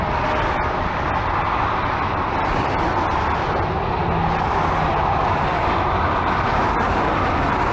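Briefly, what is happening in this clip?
Steady interstate freeway traffic.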